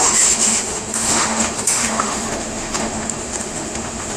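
Chickpea curry gravy simmering in a wide pan, bubbling with a few sharp pops here and there.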